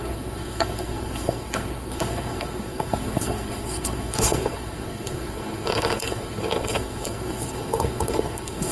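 Scattered light clicks and taps, with one much louder sharp click about four and a half seconds in and a quick cluster of clicks about a second and a half later.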